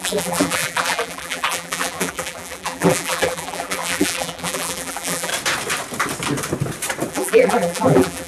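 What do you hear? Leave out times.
Latex modelling balloons being twisted and bent by hand, squeaking and creaking over and over in quick, irregular rubs.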